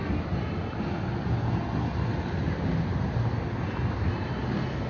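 Cars driving past on a town street, a steady traffic hum of engines and tyres.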